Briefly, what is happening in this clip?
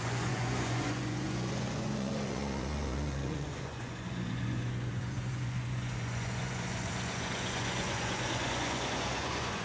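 Heavy diesel trucks in a convoy driving past one after another, among them a Freightliner cab-over, a MAN and a Mercedes-Benz Actros: engine drone and tyre noise that swell and ease as each truck passes.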